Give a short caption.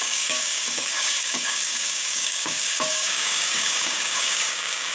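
Chopped onion, tomato and spices sizzling in oil in a non-stick frying pan.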